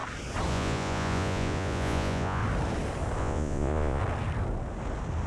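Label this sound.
wind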